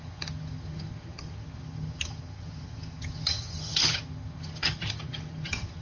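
Thin plastic protective film crackling and clicking as it is peeled off a VUZE+ camera's top panel, in a few scattered ticks with two sharp crackles a little past the middle and another about a second later.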